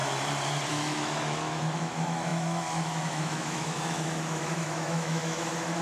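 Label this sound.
race car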